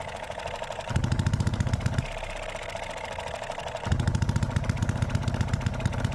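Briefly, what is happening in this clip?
Enjomor 6cc single-cylinder four-stroke hit-and-miss model engine running too rich.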